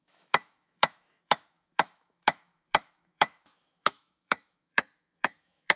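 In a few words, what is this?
hammering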